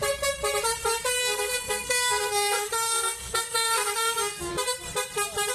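A fast tune played on vehicle horns, the notes changing several times a second over a steady low rumble.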